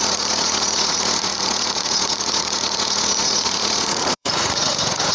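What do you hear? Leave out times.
Small engine of a homemade go-kart running at a steady pace while the kart drives along the road, with a constant high hiss of wind and road noise.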